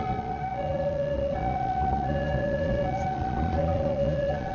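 Railway level-crossing warning alarm sounding a two-tone signal, alternating a low and a high note about every three quarters of a second, warning that a train is approaching. A steady low rumble runs underneath.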